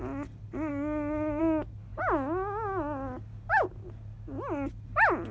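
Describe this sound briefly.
Newborn Labrador Retriever puppy whimpering and squeaking.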